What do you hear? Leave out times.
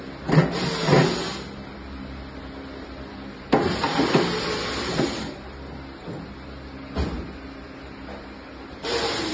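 Plastic and metal parts of a vending machine's dispensing wheel being handled and fitted: bursts of knocking, scraping and rattling come and go.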